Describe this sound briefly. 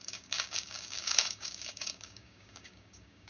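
Packaging of a small two-piece magnet pin crinkling and tearing as it is opened by hand.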